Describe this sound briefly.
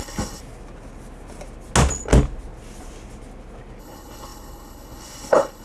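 Sharp hard clacks from a Panini Flawless football box being handled as the black card holder comes out of its aluminium case.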